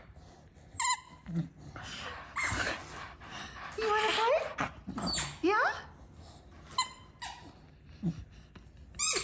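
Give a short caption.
A Staffordshire bull terrier "talking": short high squeaks alternating with longer whines and moans that rise and fall in pitch, the vocal begging of a dog that wants to play with its ball.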